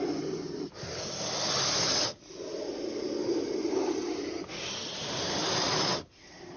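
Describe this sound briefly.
A cobra hissing over and over.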